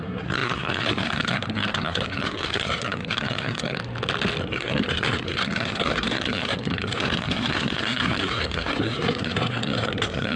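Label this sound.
plastic packaging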